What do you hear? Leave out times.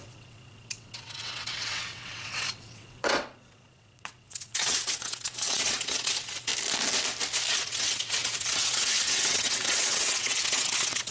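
Plastic packaging crinkling and rustling as ceiling-fan parts and bags of screws are unpacked and handled, with scattered sharp clicks and knocks.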